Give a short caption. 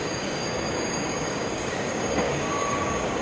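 Bombardier R142 subway car running through the tight South Ferry loop curve, heard from inside the car: the rumble of the train with steel wheels squealing on the rails in steady high tones.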